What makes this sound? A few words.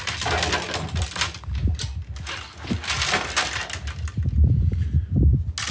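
clinking objects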